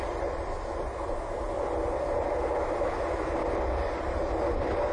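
Steady droning rumble with an unsteady low rumble beneath it and no distinct events.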